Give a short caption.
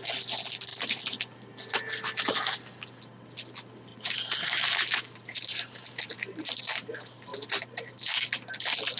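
Trading-card pack wrapper being torn open and crinkled, with the cards inside being handled; an irregular run of crackling and rustling that comes in bursts.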